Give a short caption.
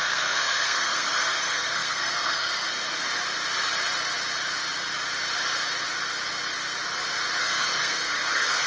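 Pressure-washer wand spraying water onto a concrete driveway.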